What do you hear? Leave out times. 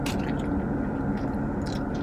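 Close mouth sounds of people chewing soft pretzel twists with cheese sauce: scattered small wet clicks and smacks over a steady low hum.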